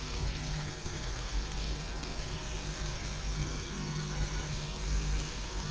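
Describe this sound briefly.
Steady, loud low hum under an even hiss, with a high steady whine above: the noise of a blank soundtrack on a newsreel that was filmed without sound.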